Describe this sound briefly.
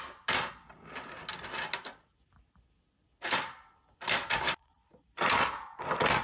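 Articulated 3D-printed plastic spider being pressed and handled: sharp plastic clacks as its jointed segments knock together, about a dozen of them, several in quick pairs.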